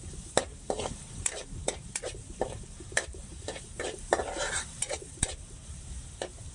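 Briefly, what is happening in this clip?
Metal spatula scraping and clinking against a wok in repeated, irregular strokes while sliced onions fry in hot oil with a steady sizzle.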